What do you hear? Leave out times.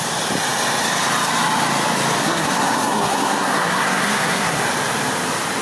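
Distant road traffic.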